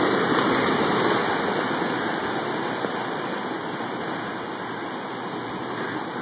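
Steady rushing hiss of Hurricane Irene's wind and rain outdoors, easing slowly and growing a little quieter.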